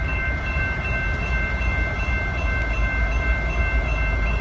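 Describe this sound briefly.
Railroad crossing bell ringing steadily over a low rumble that slowly grows as a freight train approaches.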